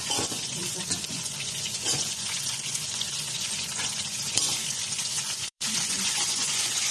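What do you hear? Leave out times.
Raw chicken pieces sizzling in hot oil with sautéed onion and garlic in a metal pot, a steady frying hiss, while a metal spoon stirs them with occasional scrapes and clinks against the pot.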